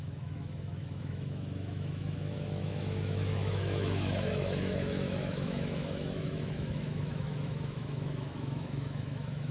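A motor vehicle's engine runs with a steady low hum. It grows louder and changes pitch about three and a half to four and a half seconds in as it passes close by.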